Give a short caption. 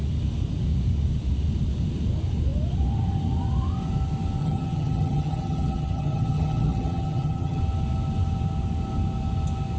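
Steady low rumble of an airliner's cabin in flight during descent.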